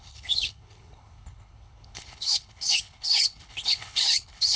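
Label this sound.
dry leaves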